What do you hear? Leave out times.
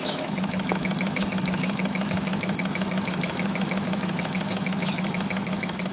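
Small solar-powered Stirling (hot-air) engine running steadily while it drives a little piston water pump, a rapid, regular clicking of the mechanism over a low hum.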